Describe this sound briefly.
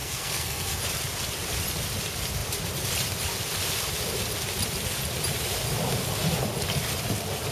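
Dry fallen leaves crunching and rustling under the paws of a pack of dogs and the feet of people walking, a steady crackling hiss.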